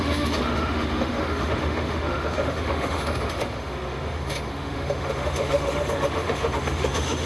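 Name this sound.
reversing alarm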